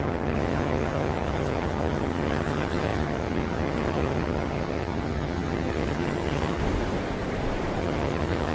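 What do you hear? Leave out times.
Sea waves breaking and washing up a pebble beach.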